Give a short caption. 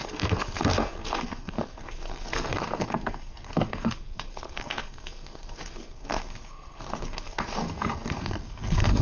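Thick blocks of purple reformed gym chalk crushed and crumbled by hand into a plastic tub: a continuous run of dry crunches and crackles as chunks snap and powder falls.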